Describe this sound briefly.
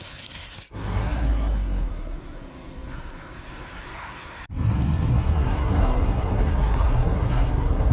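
Road and wind noise from a moving vehicle, in several stretches that cut in and out abruptly.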